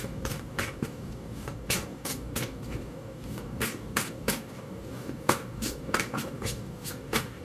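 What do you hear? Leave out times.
Tarot deck being shuffled by hand.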